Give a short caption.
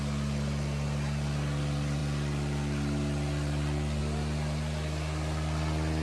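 Diesel engines of a Kubota MU5501 and a New Holland 3600 tractor running hard under heavy load in a tug-of-war pull.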